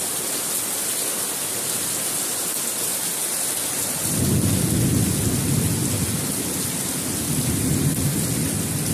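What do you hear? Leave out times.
Steady hiss of rain and floodwater.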